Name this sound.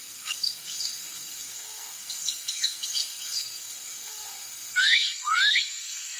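bird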